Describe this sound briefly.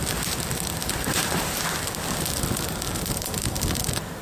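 Small campfire crackling and hissing.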